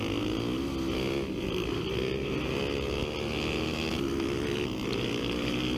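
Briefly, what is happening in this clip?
Honda XR 250 Tornado trail motorcycle's single-cylinder four-stroke engine running under load, its pitch rising and falling as the throttle is worked.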